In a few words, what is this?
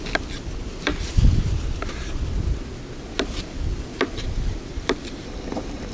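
clicks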